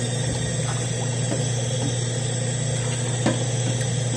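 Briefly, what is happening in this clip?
A plastic cup scooping backed-up water out of a clogged stainless steel kitchen sink.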